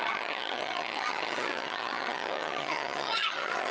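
Busy dining room full of overlapping voices, adults and children talking at once with no single voice standing out. About three seconds in, one high voice briefly rises above the babble.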